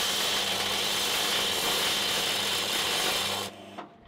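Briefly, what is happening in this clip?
MIG welding arc on aluminium.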